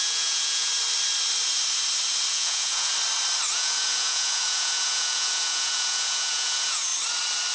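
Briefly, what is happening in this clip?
Electric drill with a 3/8-inch bit drilling mounting holes through a mower deck.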